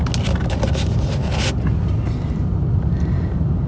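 Handling noise from a paper coffee cup being turned in the hand: a cluster of small clicks and rustles in the first second and a half, then only a steady low car-cabin hum.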